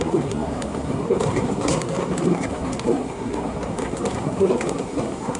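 Engine and road noise heard inside a moving vehicle's cab, with irregular small clicks and rattles from the cab and the dashcam mount.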